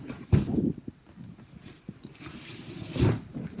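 Cardboard boxes being handled: a thump about half a second in and another a little after three seconds, with faint scraping and rustling of cardboard between them.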